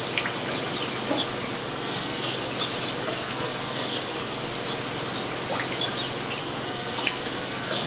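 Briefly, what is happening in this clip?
Steam locomotive standing in steam, the LNER V2 Green Arrow: a steady hiss with a low hum underneath, and scattered short high-pitched chirps over it.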